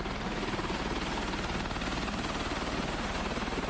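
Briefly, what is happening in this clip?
Helicopter running on the helipad with its rotor turning: a loud, steady, rapid rotor beat over engine noise.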